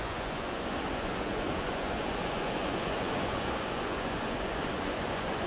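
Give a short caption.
River in spate: muddy floodwater rushing steadily through a concrete-walled channel, with wind buffeting the microphone.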